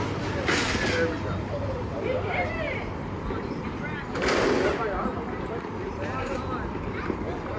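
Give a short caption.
Chairlift ride heard from the chair: a steady low rumble with several sharp knocks and clunks at irregular intervals, and faint voices in the background.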